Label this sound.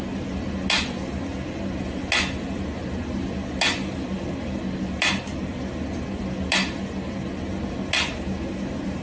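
metronome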